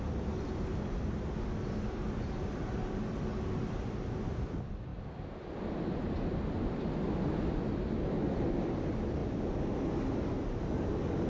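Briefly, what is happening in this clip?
City street traffic noise: a steady rumble of passing vehicles, with wind on the microphone.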